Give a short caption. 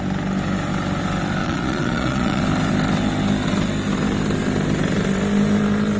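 Motorcycle engine running with its revs rising and falling.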